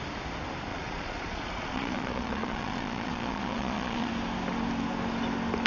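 Wet city street in the rain: a steady hiss of traffic and rain, with a steady low hum joining about one and a half seconds in and a single sharp click near the end.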